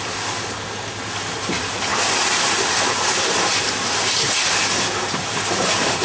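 Low steady hum with scattered rustling and light clicks, growing busier about one and a half seconds in.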